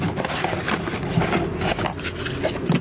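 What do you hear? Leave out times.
Corrugated cardboard packing inserts and box flaps rustling and scraping as they are pulled out of a cardboard box by hand, in irregular scratches with many small knocks.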